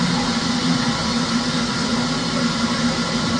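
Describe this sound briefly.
High-level chain-pull toilet cistern refilling after a flush: a steady hiss of water running in through the fill valve.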